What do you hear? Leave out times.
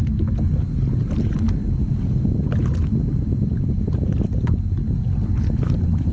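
Steady low rumble aboard a jet ski at sea, with scattered faint ticks and splashes.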